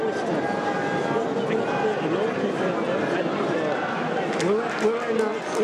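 Many voices talking and calling over one another, with a few sharp hits from about four and a half seconds in.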